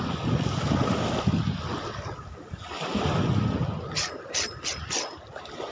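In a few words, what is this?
waves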